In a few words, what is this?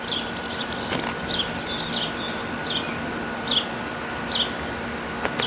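bird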